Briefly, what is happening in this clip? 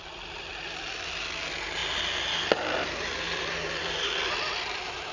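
Electric motors and gear trains of a three-motor radio-controlled scale snowcat, running as it drives through deep snow.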